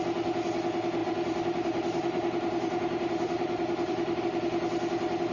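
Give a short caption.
Air compressor feeding a paint spray gun, running with a loud, steady hum. Over it, the spray gun's air hisses in short spells as the trigger is pulled and released.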